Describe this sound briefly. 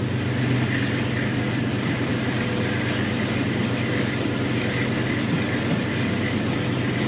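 Passenger train heard from a carriage as it gathers speed: the 2200 hp General Electric diesel-electric locomotive's engine drones steadily in a low register, over the rumble of the wheels on the track.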